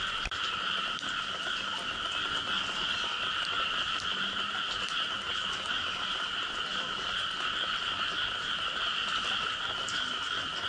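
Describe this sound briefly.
A dense frog chorus calling steadily after rain, a continuous trill at two pitches.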